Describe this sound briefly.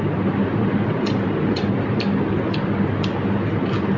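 Close-up eating sounds: chewing with many small, irregular mouth clicks as handfuls of rice and mutton curry are eaten by hand, over a steady background hiss.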